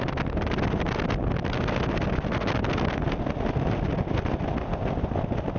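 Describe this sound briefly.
Bass boat running across a lake at speed: wind buffeting the bow-mounted camera's microphone and water rushing past the hull.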